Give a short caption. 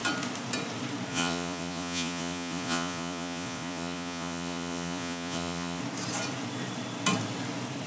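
Sliced onions frying in hot oil in a kadai, a steady sizzle, while a wire-mesh strainer ladle stirs them and scrapes and clicks against the pan at irregular moments.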